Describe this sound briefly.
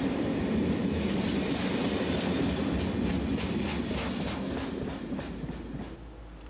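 Flat wagons of a freight train loaded with track sleepers rolling past close by, the wheels clattering over the rail joints in repeated clicks.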